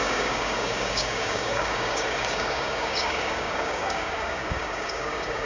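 Great tits giving short, high call notes, about half a dozen scattered through, the loudest near the end, over a steady background rumble.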